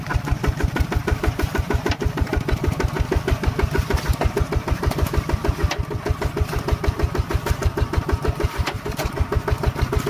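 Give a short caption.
Single-cylinder diesel engine of a two-wheel walking tractor running steadily, its firing pulses in an even beat.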